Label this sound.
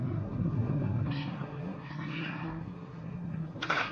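cat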